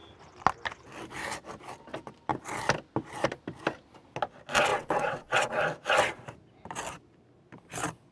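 Old, flaking paint being scraped off exterior door frame trim by hand: a series of short scraping strokes at irregular intervals, coming closer together and louder in the second half.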